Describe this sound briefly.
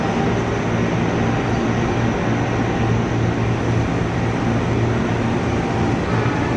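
Diesel engine of an INKA CC 300 diesel-hydraulic locomotive running steadily with a low hum.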